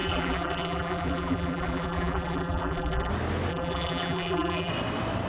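Busy street traffic: a steady low rumble of passing motor vehicles, with short high-pitched tones near the start and again about three and a half to four and a half seconds in.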